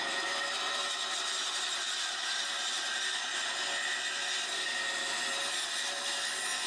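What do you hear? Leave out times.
Small benchtop bandsaw running and cutting a thin piece of wood.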